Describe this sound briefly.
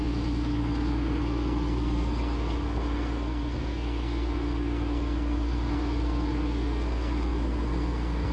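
An engine running steadily at constant speed, a low hum with a steady tone above it.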